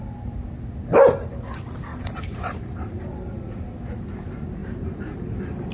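A goldendoodle barks once, a single short bark about a second in, amid play among the dogs.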